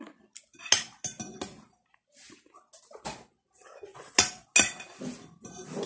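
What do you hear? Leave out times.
Metal spoon and fork scraping and clinking against a plate while eating.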